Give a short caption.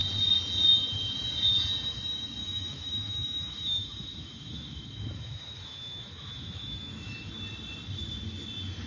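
Double-stack container well cars of a freight train rolling past, their wheels squealing in several high, steady tones that shift pitch now and then, over the low rumble of steel wheels on rail.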